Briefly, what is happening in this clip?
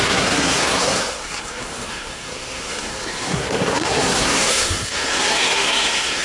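Small waves breaking and washing up onto a sandy beach.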